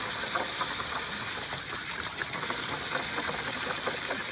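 Steady hiss of water spraying from a children's water table, with small splashes as a dog bites at the jet.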